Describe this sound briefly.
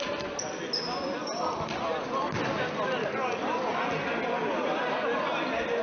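Futsal ball play in a sports hall over steady spectator chatter.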